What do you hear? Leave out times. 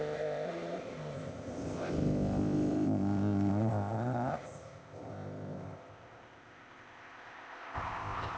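Several classic Ford Escorts pulling away one after another, among them a 1990s Escort hatchback, a Mk1 and a Mk2. Each engine's note climbs as it accelerates and drops at the gear changes, and the sound cuts abruptly from one car to the next.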